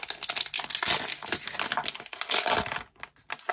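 Foil wrapper of a Pokémon Shining Fates booster pack being torn open and crinkled in hand: a run of crackling rustles, loudest about a second in and again near three seconds, that stops about three seconds in.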